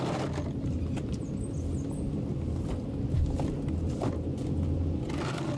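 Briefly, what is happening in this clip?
Knocks, scrapes and rumbling as a wooden work table is pushed up to an SUV's open cargo area and a large cardboard grill box is slid out onto it; a bird chirps faintly now and then.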